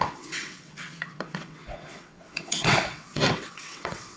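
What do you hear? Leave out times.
Smith & Wesson Model 500 revolver being cocked and dry-fired in single action, its hammer snapping down each time a trigger pull gauge draws the trigger.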